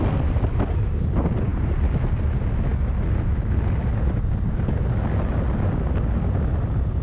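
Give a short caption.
Loud, steady wind noise on the microphone of a moving motorcycle, with the bike's engine and tyres running underneath at road speed.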